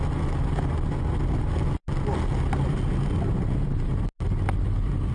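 Steady low rumble of vehicle and road noise, broken twice by abrupt cuts about two seconds apart.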